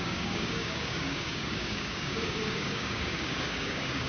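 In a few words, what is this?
background noise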